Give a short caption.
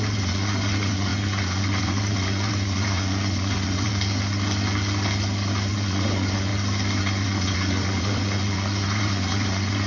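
Aquarium pump humming steadily, with an even watery hiss over it.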